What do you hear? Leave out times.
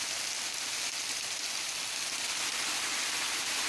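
Heavy hail pelting a shingled roof and concrete.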